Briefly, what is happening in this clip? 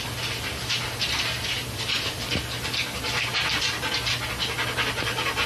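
Dog panting steadily.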